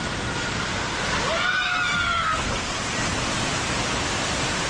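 Steady rush of water along a raft water slide with wind on the microphone. A voice calls out briefly about one and a half seconds in.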